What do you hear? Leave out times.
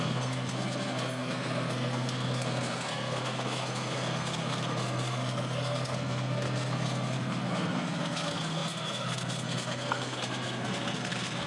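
M4 Sherman tank's engine running steadily as the tank drives slowly along a cobbled street, a very noisy, constant drone.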